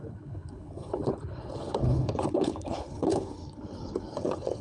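Handling noise on a Bosch EasyAquatak 120 pressure washer with its motor off: scattered plastic clicks, taps and scrapes as a fitting is tightened at the water inlet and the power cord is handled. One louder knock comes about two and a half seconds in.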